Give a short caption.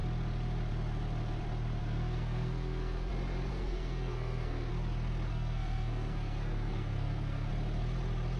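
New Holland TT4.65 tractor's diesel engine running steadily under load while pulling a mounted plough through the soil, heard from inside the cab. The engine is held at an even speed on part throttle.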